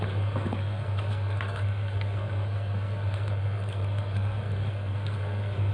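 Small scattered clicks and scrapes of a screwdriver tip prying an ATmega DIP chip out of its IC socket on a perfboard, over a steady low hum.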